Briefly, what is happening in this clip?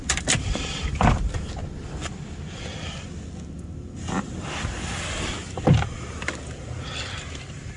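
Handling noises in and around a pickup truck's cab: scattered clicks, knocks and rustling.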